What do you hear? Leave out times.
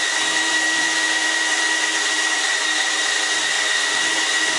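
FE magnetic drill's motor running steadily while its annular cutter bores through steel plate, a constant whine with a lower hum.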